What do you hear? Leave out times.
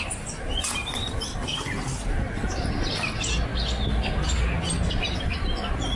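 Small birds chirping and calling in short, scattered notes over a low, steady rumble.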